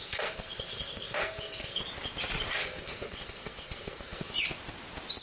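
Two sharp metal clicks about a second apart, each with a brief ring, as the metal mold halves and frame of a home-built injection molder clamp are handled and knocked together.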